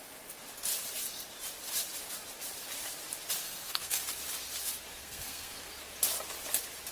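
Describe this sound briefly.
Dry leaf litter and twigs crunching and rustling as a person steps and moves through them, in irregular short crackles.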